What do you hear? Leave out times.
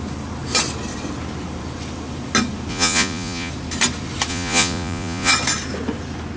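Metal cooking utensils clinking and tapping against pans and dishes: about a dozen sharp, briefly ringing clinks at uneven intervals, over a steady low background hum.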